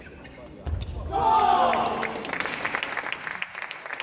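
Table tennis ball clicking off bats and table, with a dull thump about a second in as the rally ends, then a loud celebratory shout after the point is won, followed by scattered clapping in a large hall.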